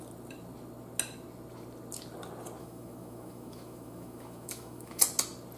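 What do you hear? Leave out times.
Metal fork clinking against a bowl of food a few times.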